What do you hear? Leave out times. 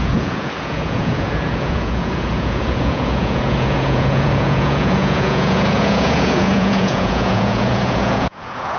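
Scania truck on the road: engine running steadily under road and tyre noise.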